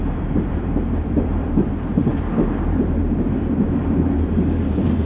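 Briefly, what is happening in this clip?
Class 142 Pacer diesel railbus on the move: a steady low engine drone under wheel and rolling noise.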